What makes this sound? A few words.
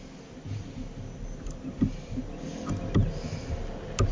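utility vehicle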